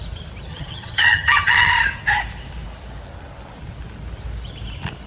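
A red junglefowl rooster crows once, a short broken crow of about a second and a half, starting a little over half a second in.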